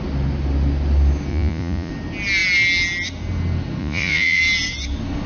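Electric nail drill with a white sanding bit grinding acrylic nails: a high buzzing whine in three short bursts as the bit bears on the nail, over a low steady hum.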